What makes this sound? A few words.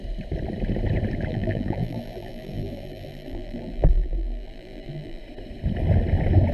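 scuba bubbles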